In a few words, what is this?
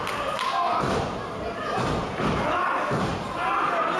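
wrestling ring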